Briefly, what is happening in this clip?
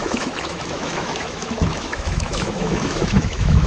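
Kayak paddle splashing and water dripping, with wind buffeting the microphone.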